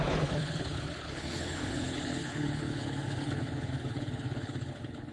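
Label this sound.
motorcycle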